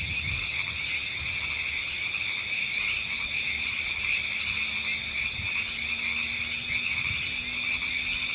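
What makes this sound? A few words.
frogs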